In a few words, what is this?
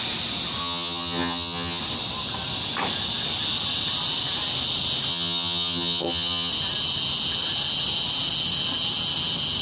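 insects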